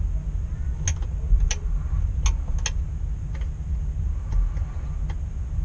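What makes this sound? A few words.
hand tool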